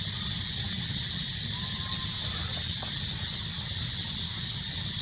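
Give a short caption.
Steady outdoor ambience in trees: a constant high insect drone over a low wind rumble.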